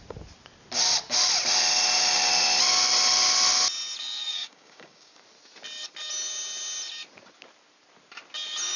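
Cordless drill/driver driving small screws through a sheet-steel patch panel into the door's base metal, running in several bursts: a long, loud run starting about a second in, then shorter, quieter runs with pauses between.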